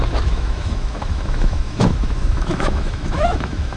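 Scattered light clicks and knocks of people moving about and handling gear, with a sharper click about two seconds in, over a low steady rumble.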